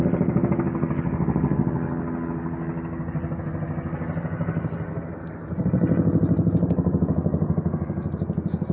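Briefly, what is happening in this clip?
Helicopter passing overhead, its rotor beating in a fast, even pulse over a low drone.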